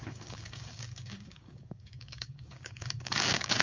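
Crinkling and crackling of a snack wrapper being handled, with scattered small clicks that build into a dense burst of rustling near the end, over a low steady hum.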